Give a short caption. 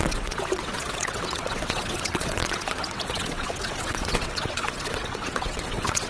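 Steady running, trickling water, an even hiss flecked with small splashes that goes on without a break.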